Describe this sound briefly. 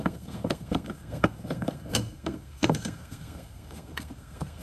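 Irregular light clicks and taps as a hand screwdriver turns a self-tapping screw out of a car's plastic door trim panel, with handling knocks from the trim. A few louder knocks stand out.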